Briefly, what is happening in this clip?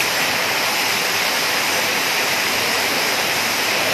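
Compressed-air paint spray gun hissing steadily as it sprays paint.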